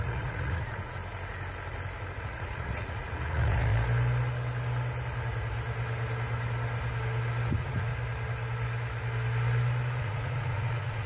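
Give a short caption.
Mahindra 475 DI tractor's diesel engine running steadily under load while driving a rotavator through the soil.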